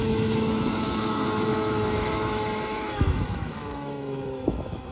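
15 hp two-stroke Johnson outboard motor (1998) on an inflatable boat running at speed, a steady engine note that drops in pitch about three seconds in. Two short low thumps come near the middle and near the end.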